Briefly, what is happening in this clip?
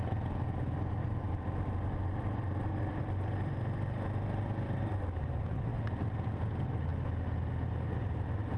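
Harley-Davidson Sportster XL883's air-cooled V-twin engine running steadily while riding along the road, with road and wind noise.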